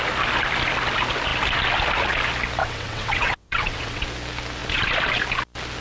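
River water rushing and splashing around a canoe and wading men, broken twice by brief silent gaps. Near the end a flute begins playing held notes.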